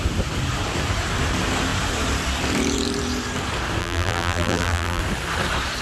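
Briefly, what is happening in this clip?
Heavy wind-driven rain pouring down on a road, with wind buffeting the microphone and road traffic running through the downpour.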